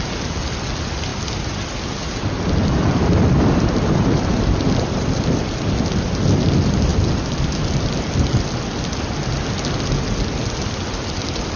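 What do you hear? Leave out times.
Steady rain falling, with two long rolls of thunder.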